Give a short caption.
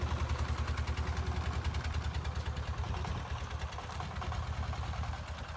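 Single-cylinder diesel engine of a homemade farm truck heavily loaded with sacks of corn, chugging steadily as it pulls up a hillside track.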